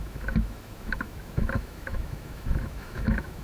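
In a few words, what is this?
footsteps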